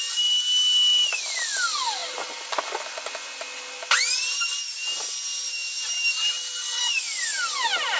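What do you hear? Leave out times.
Compact trim router routing grooves in pine.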